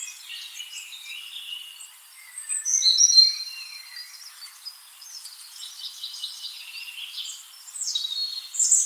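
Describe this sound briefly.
Small songbirds chirping and trilling.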